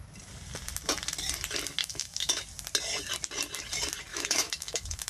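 Cumin seeds sizzling and crackling in hot oil in a metal wok, the hiss starting about half a second in as they hit the oil, with a metal spatula scraping and clinking against the pan as they are stirred.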